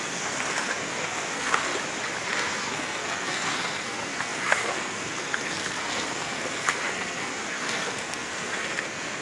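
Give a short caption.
Swollen, muddy floodwater rushing steadily past as a continuous hiss, with short ticks scattered through it.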